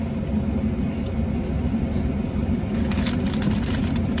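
Steady low rumble of a vehicle idling, heard inside the cab, with a few faint crinkles of a paper napkin being handled.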